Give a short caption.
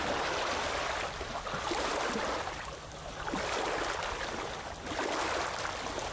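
Ocean surf: waves breaking and washing up a beach.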